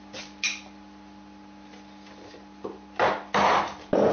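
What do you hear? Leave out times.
A chisel struck with a mallet, chopping out a mortise in a wooden board. The knocks are sharp and irregular.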